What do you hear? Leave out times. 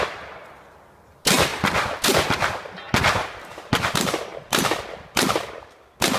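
A shotgun fired rapidly in an IPSC stage run.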